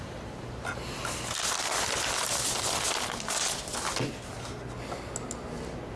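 Rustling and crinkling for about two and a half seconds, ending in a single sharp click.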